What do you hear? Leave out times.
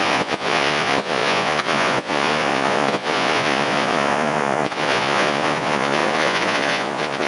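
Aerial fireworks display: shells bursting and crackling in a dense, unbroken barrage, one report running into the next.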